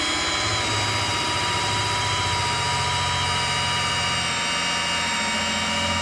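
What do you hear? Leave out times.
A cordless drill runs steadily at full speed, boring bolt holes through rough-cut pine beams.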